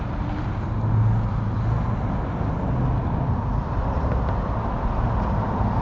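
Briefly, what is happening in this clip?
Electric motor and propeller of a small 3D foam RC airplane buzzing in flight, swelling and easing as it manoeuvres, with a low rumble underneath.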